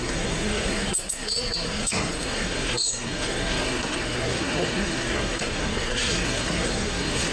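Several sharp metal clinks and knocks between about one and three seconds in, some with a short high ring, as an A/C condenser is pushed and shifted into its mounting brackets by hand. Under them, a steady background noise.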